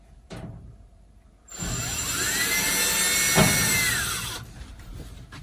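Cordless drill running once for about two and a half seconds, its motor whine rising as it spins up, holding steady, then falling as it stops: backing out a screw.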